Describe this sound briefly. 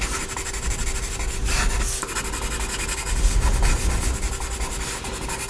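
Watercolor pencil scratching lightly across mixed media paper while shading in colour, a faint, uneven scratchy rubbing.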